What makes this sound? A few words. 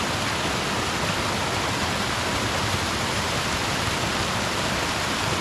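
river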